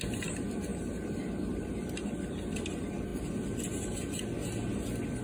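A steady low background rumble, with a few faint clicks as the plastic candy-machine wheel and plate are handled.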